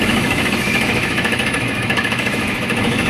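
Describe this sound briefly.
Vertical milling machine with a fly cutter milling flats on a threaded steel shaft: a steady, rapid series of cutter strikes over the running spindle.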